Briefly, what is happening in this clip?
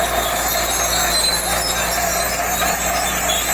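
Caterpillar D8 crawler bulldozer's diesel engine running steadily under heavy load, with its steel tracks, as it drags a deep-ripping plough through dry, hard soil.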